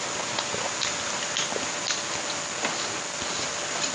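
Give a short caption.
Close-miked mouth sounds of a person eating fried catfish with rice.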